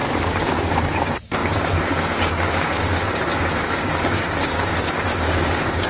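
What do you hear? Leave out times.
Thick soy braising sauce bubbling and sizzling around a pork hock in a pan, a steady fizz of small pops over a low steady hum.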